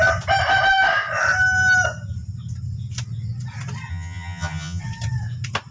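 A rooster crows loudly once, a call of about two seconds, followed a couple of seconds later by a fainter second crow. A few sharp scrapes and knocks of a hoe on the concrete pen floor fall in between.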